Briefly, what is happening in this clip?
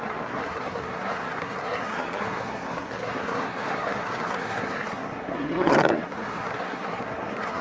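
Steady wind rush over the camera microphone on a moving Honda Rebel 250 motorcycle.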